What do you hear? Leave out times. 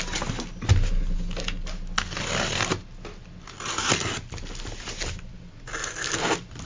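Cardboard shipping case of trading-card boxes being turned and handled on a table.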